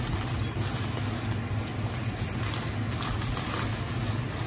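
A steady low hum, with a few faint knocks and rustles of someone rummaging through things in search of a tool.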